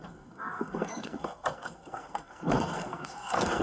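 Inside a moving car, picked up by a body-worn camera: a low running rumble with scattered knocks and rustles of the camera against clothing. A short tone sounds under a second in, and a heavier thump comes nearly three seconds in.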